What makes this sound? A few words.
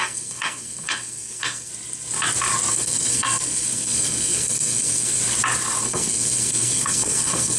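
knife chopping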